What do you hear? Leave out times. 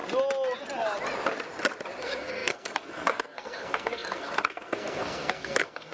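Skateboards on a concrete flatground: urethane wheels rolling, with repeated sharp clacks of tails popping and boards landing throughout.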